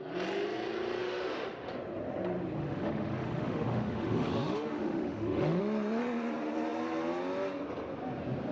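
Jaguar F-Type Project 7's supercharged V8 accelerating away, its note climbing, followed about halfway through by a second sports car accelerating hard with a steeply rising engine note, both echoing off the tunnel's concrete walls.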